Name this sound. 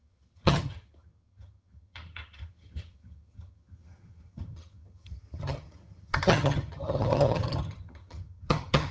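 impact wrench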